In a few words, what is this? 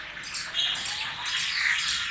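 birds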